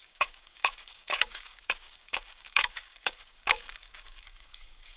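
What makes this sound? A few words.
hatchet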